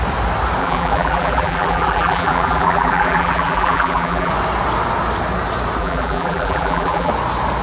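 Insects calling steadily in woodland: two thin high tones held throughout, over a broader hiss that swells about two and a half seconds in and slowly fades.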